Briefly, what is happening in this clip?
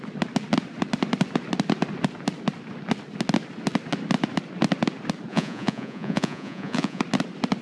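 Aerial fireworks bursting in a rapid, unbroken barrage.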